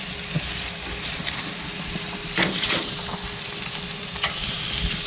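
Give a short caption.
Skewered meat sizzling on hot grill grates.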